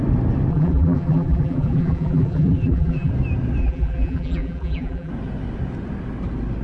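Car's road and engine noise heard inside the cabin, a low rumble that eases off as the car slows down. About halfway through, a short run of high chirps and two quick falling notes sound over it.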